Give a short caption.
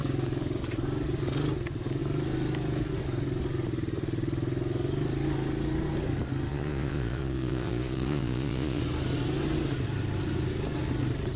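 Small ATV engine running at a steady, even speed while riding over a rough dirt track, with occasional knocks and rattles from the machine over bumps.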